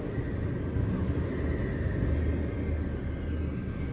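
ThyssenKrupp scenic traction elevator car traveling in its glass hoistway: a steady low ride rumble with a faint high tone that fades, the rumble easing near the end.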